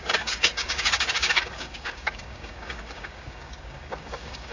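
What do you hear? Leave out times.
Hand work on a small Lifan engine: scattered light clicks and knocks of metal parts and tools.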